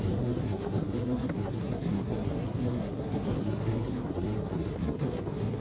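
Wind buffeting the microphone in a steady low rumble aboard a ship at sea, with the sea and the vessel's running noise mixed in beneath it.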